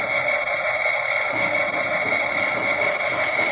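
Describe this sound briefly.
Toy radio-controlled excavator giving a steady whine with a high ringing tone.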